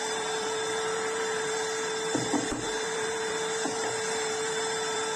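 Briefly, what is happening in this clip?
Edge (trim) router mounted under a table, running steadily at one even pitch without cutting.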